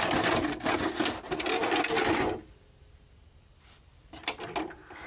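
A VHS cassette being pushed into a VCR: the loading mechanism clatters and whirs for about two and a half seconds, followed by a few clicks and a short rising tone near the end as the machine takes the tape.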